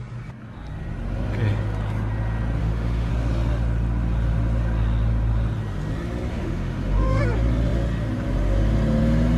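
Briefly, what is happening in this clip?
Vehicle engine revving under load, rising and falling repeatedly, as it tows a van stuck in mud out on a tow rope.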